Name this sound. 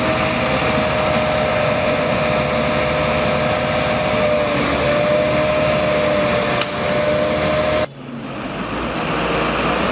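felling crane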